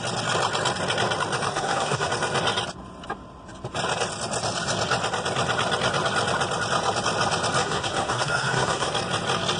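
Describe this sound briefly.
Scroll saw running, its blade stroking up and down as it cuts curved pieces out of a wooden blank, with the cutting noise steady apart from a few brief breaks.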